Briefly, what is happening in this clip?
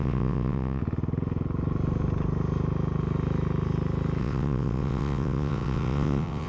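Dirt bike engine running close up, revving up and falling back again and again as it is ridden.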